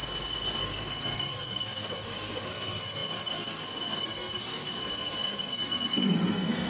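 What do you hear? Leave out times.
Altar bells rung at the elevation of the chalice during the consecration at Mass.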